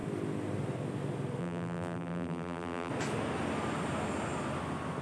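A motor running steadily with a fast, low pulsing, and a sharp click about three seconds in.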